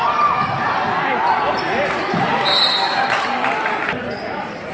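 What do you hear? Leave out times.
A basketball being dribbled and bounced on a hardwood gym floor during play, with knocks throughout.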